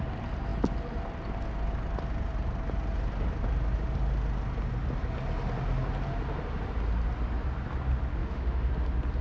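Busy urban ambience: a steady low rumble of vehicles, with a faint sharp tick about half a second in.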